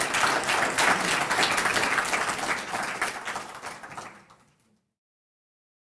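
Audience applauding after a closing speech. The clapping fades and cuts off to silence about four and a half seconds in.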